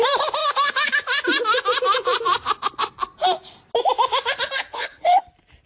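High-pitched human giggling in long runs of quick laughs, about eight to ten a second, breaking off briefly twice.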